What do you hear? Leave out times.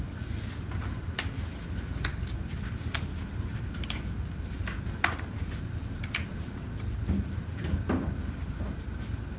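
Die-cut cardboard box blanks being handled and folded on a tabletop: scattered light clicks and taps of board against the table at irregular intervals, over a steady low hum.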